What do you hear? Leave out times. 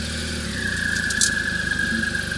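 Motorcycle engine running on the move, with a steady high whine over it.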